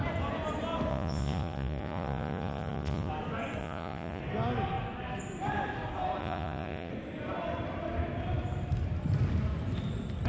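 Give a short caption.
Futsal ball being kicked and bouncing on a hardwood sports-hall floor in a large hall, with repeated short thuds throughout. Indistinct voices of players calling out run through it.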